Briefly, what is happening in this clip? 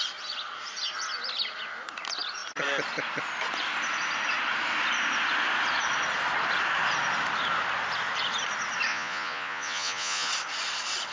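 Small birds chirping and singing, many short calls over a steady outdoor background.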